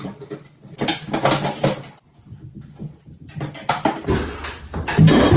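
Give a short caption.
Fluorescent light fixture being dismantled by hand.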